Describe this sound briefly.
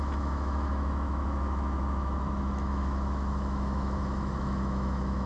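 Thai long-tail boat engine running steadily under way, its pitch shifting slightly a few times.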